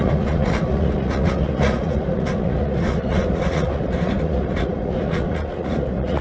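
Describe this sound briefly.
Short freight train rolling away along the track: a steady low rumble with frequent light clicks from the wheels on the rails.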